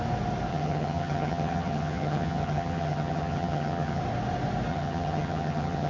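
Large cargo ship passing close by: a steady low rumble from its engines and machinery, with a steady whine held on one note above it.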